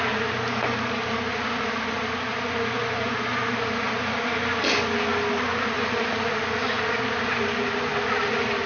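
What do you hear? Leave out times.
Mandaçaia stingless bees (Melipona quadrifasciata) buzzing steadily in their opened, disturbed hive, a wavering hum with two brief sharp clicks.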